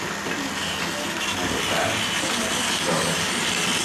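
Model electric train running along its layout track with a steady low hum, against faint background voices.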